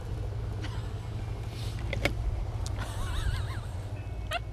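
Wind rumbling steadily on the microphone, with a few sharp clicks.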